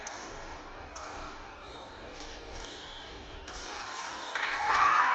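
Épée blades clinking in a few sharp metallic strikes with a brief ring, then a louder noisy burst about four and a half seconds in as a touch is scored.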